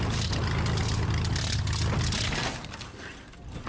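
Cessna 210's six-cylinder piston engine running at high power, then falling away about two-thirds of the way in as the throttle is pulled, over crunching and crackling as the plane ploughs through soft dirt and sagebrush on an aborted takeoff. A few sharp knocks near the end.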